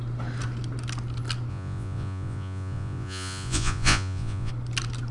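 Computer keyboard and mouse clicking: scattered single clicks, with a short hiss about three seconds in and a steady low hum underneath.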